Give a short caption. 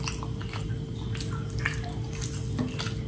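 Wet, sticky clicks and squelches of a bare hand mixing rice with curry on a plate, together with close-up mouth sounds of chewing a mouthful of curried rice.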